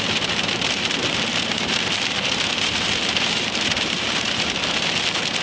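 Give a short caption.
Heavy rain pelting the roof and windshield of a moving car, heard from inside the cabin as a dense, steady patter, with a low hum of engine and road noise underneath.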